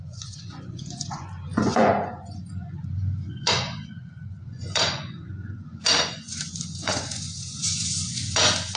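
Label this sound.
frying food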